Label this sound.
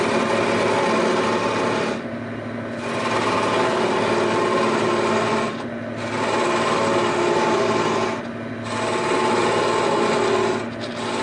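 wood lathe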